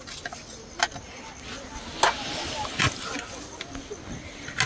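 Four sharp clicks spaced about a second apart, the loudest just past the middle.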